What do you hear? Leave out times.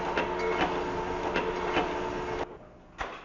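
MultiFill pocket filler running as it doses sliced mushrooms into glass jars.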